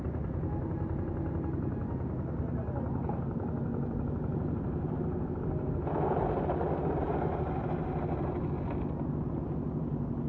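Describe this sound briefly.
Steady low rumble of a running motor, mixed with wind buffeting the microphone.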